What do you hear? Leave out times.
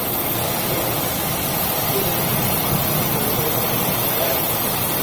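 Steady rushing noise of storm wind and heavy seas around a container ship, an even hiss with no distinct strikes or tones.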